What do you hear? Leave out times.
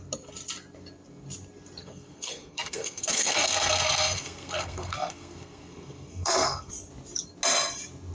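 Metal fork clinking and scraping against a glass bowl during a meal, in sharp, scattered clicks.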